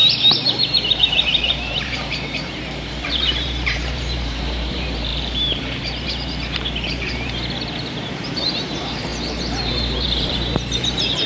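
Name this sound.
songbird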